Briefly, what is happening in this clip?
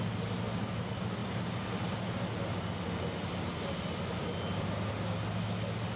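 Steady low drone of running heavy machinery, with an even hiss over it and no distinct events.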